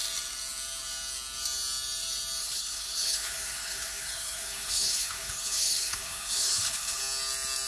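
Nova electric lint remover (fabric shaver) running: its small motor gives a steady, even-pitched hum while its cutter blade shaves pills of lint off a woven jacket.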